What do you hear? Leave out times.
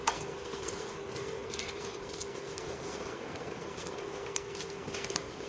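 Dry, gritty dirt clumps crumbled by hand: faint crunching and crackling with grains trickling, and a few sharp cracks.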